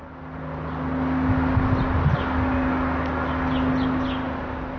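Outdoor ambience: a steady low hum under an even background hiss, with a brief low rumble and a few short bird chirps around the middle.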